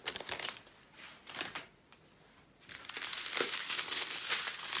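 Small plastic packets of round diamond-painting drills crinkling as they are handled and sorted. Crackling near the start, a quiet pause of about a second in the middle, then steady crinkling from about three seconds in.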